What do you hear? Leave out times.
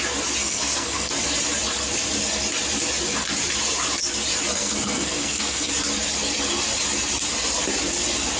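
Small sharp plastic clicks and handling noises as the clip fan's inline cord switch housing is handled and pried open to check for a bad contact inside, over a steady low hum.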